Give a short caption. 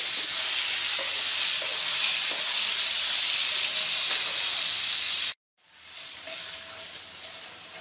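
Whole climbing perch fish frying in hot oil in a pan: a steady sizzle.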